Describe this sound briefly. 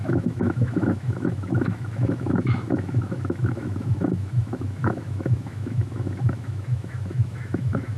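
River water lapping and splashing against a camera mounted at the waterline, in many irregular small slaps over a steady low hum.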